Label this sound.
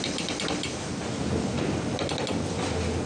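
elevator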